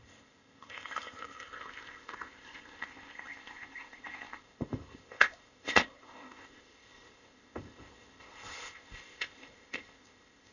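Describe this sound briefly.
A spoon scrapes and clinks against a cooking pot and a plastic bowl, with scattered sharp knocks of tableware.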